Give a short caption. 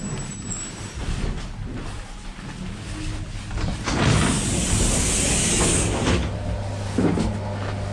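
Electric commuter train.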